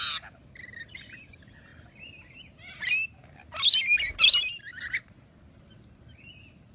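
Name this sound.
parrot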